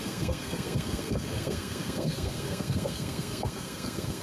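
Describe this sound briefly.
Ride noise from a moving vehicle: a low, uneven rumble of engine and road with rapid gusty surges, typical of wind buffeting the microphone.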